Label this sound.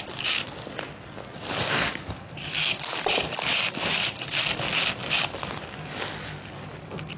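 sand scraping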